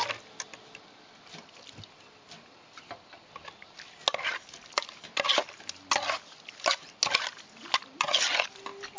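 Boiled mushroom pieces tipped wetly from a wire strainer basket into an aluminium pot, then a metal spoon tossing them through a wet dressing, scraping and clinking against the pot's side in quick strokes, about two a second, over the second half.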